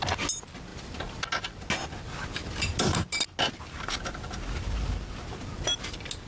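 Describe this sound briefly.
Metal hand tools and a scissor jack being worked under a car's front suspension: irregular clinks, clatters and clicks of steel on steel.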